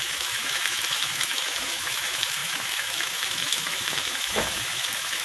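Flanken-cut beef short ribs sizzling steadily in olive oil in a hot nonstick frying pan, a continuous crackling hiss. A soft low thump sounds about four seconds in.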